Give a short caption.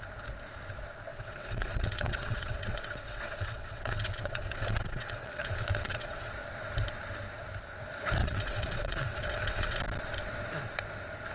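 Wind buffeting and rumble on a camera riding fast down a dirt trail, with many small rattles and knocks from the rough ground.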